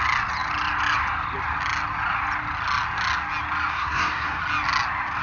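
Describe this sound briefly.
A large flock of demoiselle cranes calling as they take off and fly: a dense, unbroken chorus of many overlapping calls.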